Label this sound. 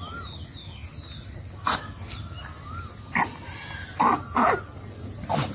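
goat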